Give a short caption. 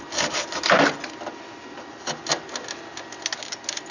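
Knife blade scraping through and crushing the thin aluminium fins of a car radiator, clearing them away from a punctured tube. Irregular scraping strokes.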